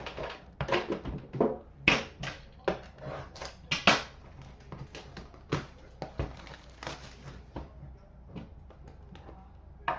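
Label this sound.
card tin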